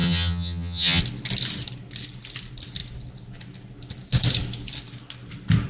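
A Pokémon trading-card booster pack's foil wrapper being torn open and crinkled by hand, in a few short rustling bursts with quiet between: one at the start, one about a second in, a cluster a little past four seconds and a sharp short one near the end.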